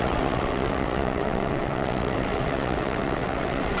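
An R32 subway train running away down the tunnel, a steady rumble that slowly fades, with a faint click near the end.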